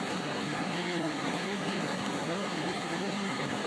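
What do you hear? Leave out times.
Steady hum of projection-booth machinery and ventilation fans.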